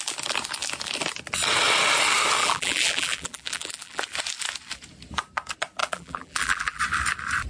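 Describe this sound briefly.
Dry hamster food being scooped and poured into a glass jug and plastic boxes: loose dried herbs, small black seeds and chopped dried stems rattling and pattering against glass, with scoop clinks and taps between the pours.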